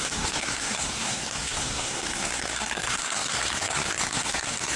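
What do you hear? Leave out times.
Steady rain pattering on an umbrella held overhead: a dense hiss of drops with single louder drips ticking through.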